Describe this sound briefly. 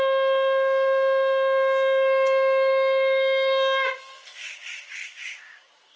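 Conch shell (shankha) blown in two long, steady blasts at one pitch.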